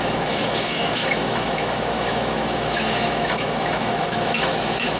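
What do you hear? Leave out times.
Kitchen knife cutting and scraping raw tuna collar meat on a wooden cutting board: faint, wet, squishy cuts and scrapes.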